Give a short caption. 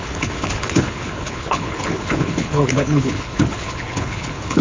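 Meat cleaver cutting through raw goat meat along the ribs, with scattered sharp clicks and knocks as the blade meets bone.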